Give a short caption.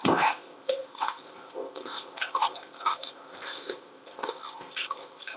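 A person chewing and biting on cooked chicken feet, gnawing the skin off the bones: an irregular stream of short sharp mouth clicks and smacks.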